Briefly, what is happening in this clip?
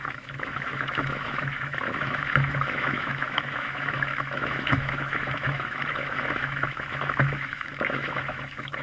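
Kayak paddling heard from a camera on the hull.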